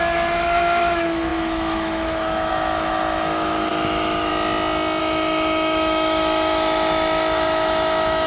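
Electric oil change pump motor running with a steady whine, filling a boat generator's crankcase with fresh oil; its pitch dips slightly about a second in.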